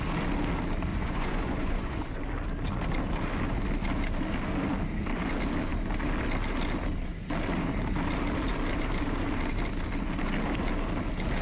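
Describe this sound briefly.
Wind noise on the microphone over a mountain bike's tyres rolling down a dirt trail, with frequent clicks and rattles from the bike over bumps.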